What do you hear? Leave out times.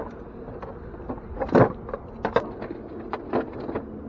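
A run of short knocks and clatters from gear and a cooler being handled on a small aluminium boat.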